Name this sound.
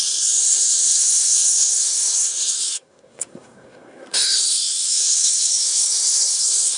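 drill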